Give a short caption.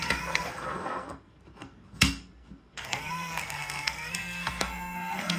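Small electric gear motors of a remote-control toy excavator whirring as its arm moves, with a whine that rises and falls in pitch.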